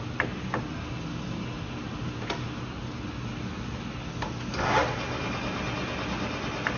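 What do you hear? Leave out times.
Clausing Colchester 15-inch gap-bed lathe running under power, its spindle and geared headstock giving a steady hum. Scattered sharp clicks and clunks come as the carriage handwheel and feed levers are worked.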